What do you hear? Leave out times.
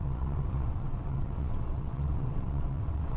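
Steady road noise inside a moving car at highway speed: a heavy low rumble of engine and tyres.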